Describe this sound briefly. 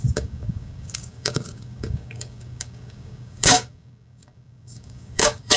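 Crinkling and crackling of a clear-tape-covered paper sticker being peeled from its backing and handled by fingers.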